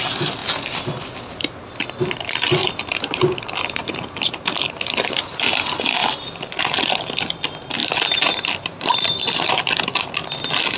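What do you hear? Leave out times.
Plastic packaging crinkling and rustling as hands unwrap a parcel, in irregular crackles.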